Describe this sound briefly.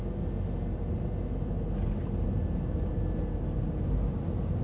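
Scania timber truck's diesel engine running under way, a deep steady drone.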